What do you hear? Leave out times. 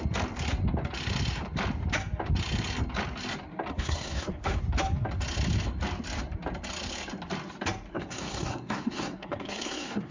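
12 hp Sattley throttle-governed stationary gas engine running slowly on propane.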